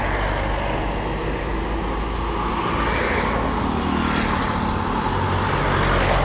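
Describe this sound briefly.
Road traffic: vehicle engines running and passing.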